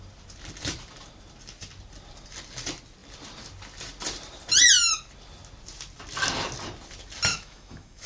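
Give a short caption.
Dog chewing and tugging wrapping paper off a small present, with scattered crinkles and rustles of paper.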